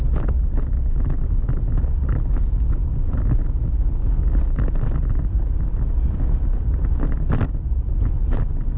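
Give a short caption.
A car driving on a paved road, heard from inside the cabin: a steady low rumble of road and engine noise, broken by scattered short knocks and rattles.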